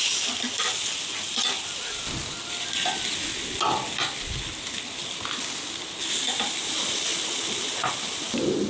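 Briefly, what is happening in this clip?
Marinated chicken sizzling on a steel grate over charcoal, with metal tongs clicking sharply against the grate several times as pieces are laid down.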